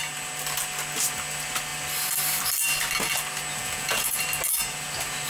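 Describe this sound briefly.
Scattered metal clinks, taps and light scrapes from a cheap steel kettle barbecue being put together by hand: screws, legs and fittings knocking against the thin metal bowl.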